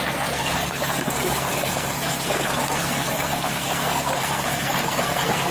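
Water pouring steadily into a plastic barrel, with small splashes as a landing net is swept through the water.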